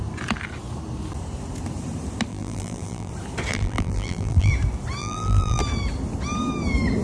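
Metal grill tongs clicking sharply four times while chicken wings are picked up and laid on the grate. In the second half a bird calls repeatedly, each call rising and then falling in pitch.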